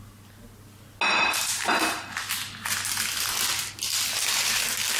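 Baking paper crinkling and rustling as it is peeled open from around a rolled cake, starting with a sharp crackle about a second in.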